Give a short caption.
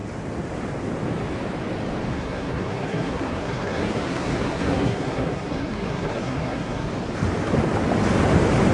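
Ocean surf breaking against rocky sea cliffs.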